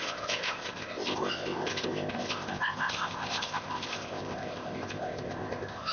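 Murmur of spectators' voices, broken by several sharp clanks of steel swords striking armour as two mounted knights fight.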